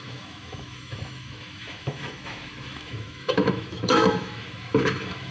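A slotted steel spatula scraping and clanking against a steel pot while stirring onions frying in oil as they brown, over a faint sizzle. The clatter comes in two bunches, about three and a half seconds in and again near the end.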